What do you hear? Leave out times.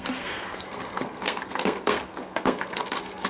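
Toy packaging being opened by hand: a plastic wrapper crinkling.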